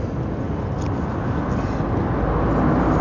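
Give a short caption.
A knife slicing through raw pork shoulder on a wooden cutting board.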